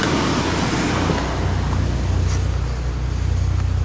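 Car engine idling with a steady low hum. A single sharp click comes about a quarter second in, and a rustling noise over the first second and a half then gives way to the idle alone.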